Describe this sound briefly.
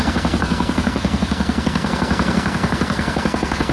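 CH-47 Chinook tandem-rotor helicopter hovering close overhead with an underslung load, its rotors giving a loud, steady, rapid chop over a low engine drone.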